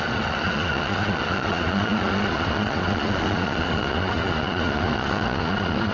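Electric train running on nearby tracks: a steady hum and a higher whine over a continuous rumble.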